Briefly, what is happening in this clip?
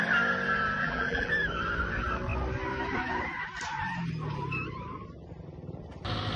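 Tyres squealing and a car engine revving hard as a saloon car slides through a bend.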